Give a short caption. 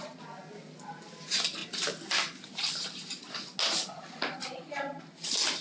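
Sheets of paper rustling and crinkling as they are handled and turned over on a table close to the microphone, in irregular spells with short pauses.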